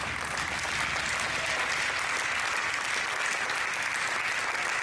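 Audience applauding, a steady sustained clapping from a crowd.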